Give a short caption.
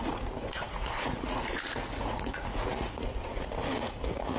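Close-up crunching and crackling of powdery deep-freezer frost being bitten and chewed, a dense run of crisp crunches.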